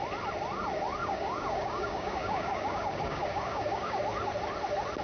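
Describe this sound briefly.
Emergency vehicle siren on a fast yelp.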